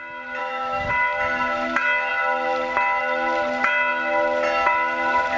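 Church bells ringing, struck about once a second, each stroke ringing on into the next; the sound fades in at the start.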